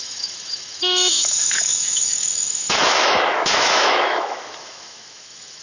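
A short beep of the start signal, then about two seconds later two pistol shots from a Smith & Wesson SW99 chambered in .40 S&W, fired a little under a second apart, each with a brief echoing tail. Insects drone steadily underneath.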